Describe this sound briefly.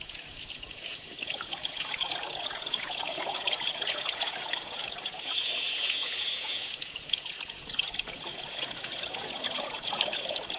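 Scuba regulator breathing underwater.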